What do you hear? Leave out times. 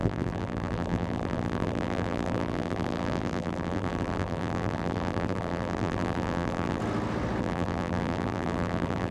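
Antique belt-driven circular sawmill running with its large blade spinning free, not cutting, and the engine that drives it running steadily.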